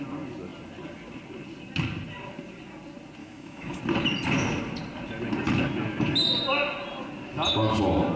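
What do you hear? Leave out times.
A basketball bouncing on a hardwood gym floor during play, heard as irregular thuds, with scattered voices of players and spectators around it.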